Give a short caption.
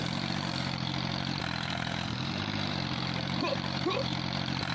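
Small machine motors running steadily in several short stretches, broken by abrupt cuts. The last long stretch is a lower, even, engine-like hum.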